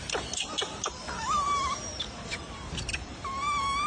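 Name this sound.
animal call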